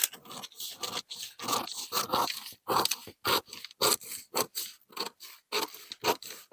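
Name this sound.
scissors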